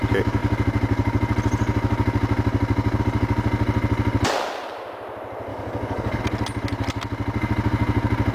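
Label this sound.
rifle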